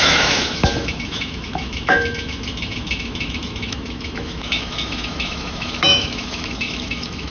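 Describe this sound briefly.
Caramelized onions sizzling in a stainless steel pot as liquid hits the hot pan.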